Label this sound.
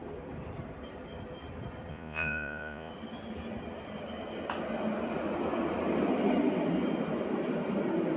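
train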